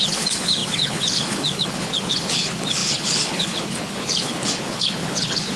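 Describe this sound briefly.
Young chicks peeping: runs of short, high peeps.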